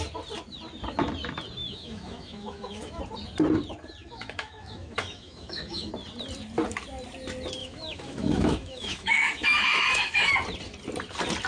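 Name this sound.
rooster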